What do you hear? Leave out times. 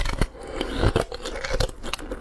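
Ice cubes being bitten and chewed, a continuous run of sharp cracks and crunches between the teeth.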